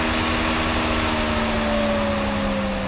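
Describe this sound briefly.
Steady motor hum over a constant hiss.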